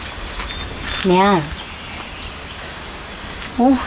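Crickets chirring in a steady high-pitched drone, with a woman's long moan, falling in pitch, about one and a half seconds in and another short vocal sound just before the end.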